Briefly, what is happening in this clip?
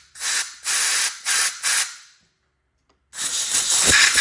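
Compressed-air blow gun blasting at a carburettor in repeated bursts of hissing air: a few short blasts.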